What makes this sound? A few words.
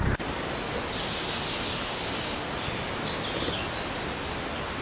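ambience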